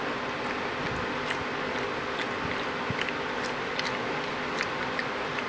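A java macaque chewing food with small wet lip-smacking clicks, a few a second and irregular, over a steady background hum.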